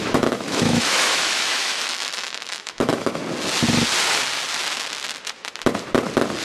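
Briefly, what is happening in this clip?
Consumer firework battery going off.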